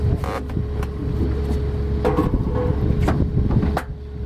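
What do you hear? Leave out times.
Diesel engine of a Kubota bucket loader idling steadily, with several sharp knocks and bumps from a washing machine being manhandled against the boat's handrail and door frame.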